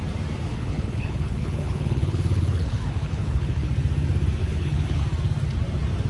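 Steady low rumble of street traffic with motorbikes running.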